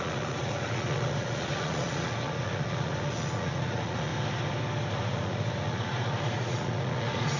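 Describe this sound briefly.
A multi-unit diesel freight train passing close by, its locomotives working hard under load, including the streamliner CLP12. The steady engine drone gives way to the rumble of loaded hopper wagons rolling past.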